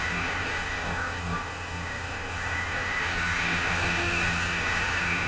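Wind rushing over the action camera's microphone during a paraglider flight: a steady, loud, rumbling rush with faint thin whistling tones above it.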